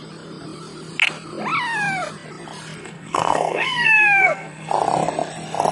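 Tabby street cat meowing twice, a short falling meow and then a longer one, with a sharp click just before the first. A rougher noisy sound follows near the end.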